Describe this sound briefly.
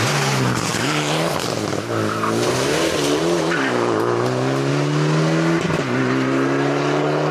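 Mitsubishi Lancer Evolution X rally car's turbocharged four-cylinder engine driven hard past at speed, the revs rising and falling repeatedly through gear changes as it pulls away.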